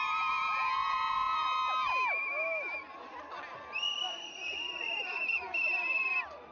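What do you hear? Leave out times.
Crowd of marching protesters, many voices talking and shouting at once, with short, high-pitched held calls cutting through.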